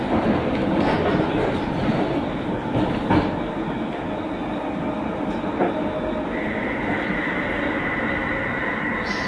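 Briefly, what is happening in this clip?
Tram running along street track, heard from inside the driver's cab: a steady rumble of steel wheels on rail with a motor hum.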